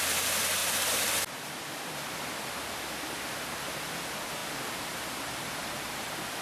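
Small waterfall pouring over mossy rocks: a steady rush of falling water that drops suddenly to a quieter, even rush of flowing stream water about one and a half seconds in.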